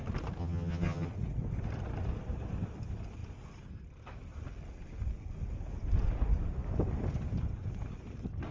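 Wind buffeting an action camera's microphone: a low, gusting rumble that swells and fades, with a few sharp clicks.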